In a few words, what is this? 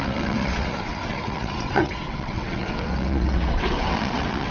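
outboard motor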